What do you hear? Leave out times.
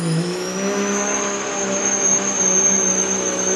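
A pulling truck's engine running steadily.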